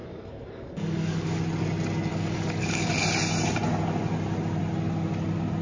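A steady low machine hum, a few held low tones over a noisy haze, starts suddenly about a second in. A short burst of hiss comes about three seconds in.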